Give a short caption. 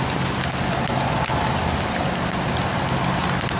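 Wood campfire burning, crackling over a steady low rush, with scattered sharp pops from the burning logs.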